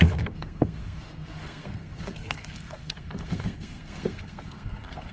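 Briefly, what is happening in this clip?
Sharp knocks and clatter of a landing net and fishing gear bumping the plastic hull of a kayak.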